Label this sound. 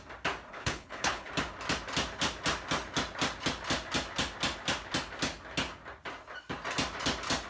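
power hammer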